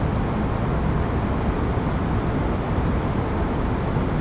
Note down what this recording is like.
Recorded in a canoe under the Congress Bridge with a Marantz PMD661 and a pair of DPA4060s